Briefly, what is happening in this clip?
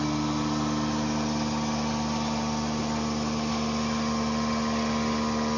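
Milking-machine vacuum pump motor running steadily: a constant mechanical hum of several steady tones that stays unchanged throughout.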